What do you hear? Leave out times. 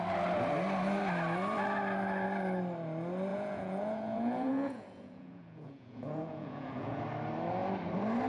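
BMW M3 engine revving up and falling back again and again as the car is driven hard through tight turns, with tyres squealing and skidding.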